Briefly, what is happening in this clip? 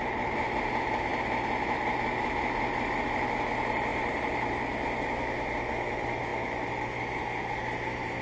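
Payne heat pump outdoor unit running: a steady hum from the condenser fan and compressor.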